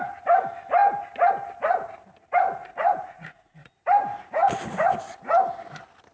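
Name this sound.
dog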